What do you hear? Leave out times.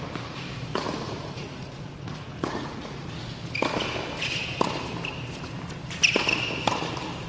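Tennis rally on an indoor court.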